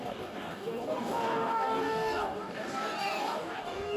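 Crowd of protesters and police shouting and talking over one another at close range, with one loud drawn-out shout held on a single pitch about a second in.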